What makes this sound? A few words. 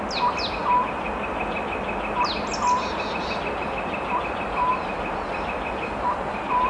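owl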